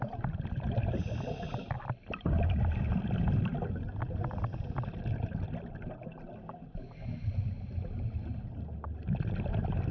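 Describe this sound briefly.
Scuba breathing through a regulator, heard underwater.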